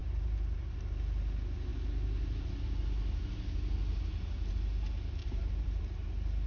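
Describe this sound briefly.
Wheeled excavator's diesel engine running steadily, a constant low rumble.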